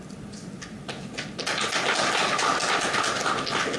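Light, scattered clapping of a few hands: many quick irregular claps that start about a second in and die away near the end.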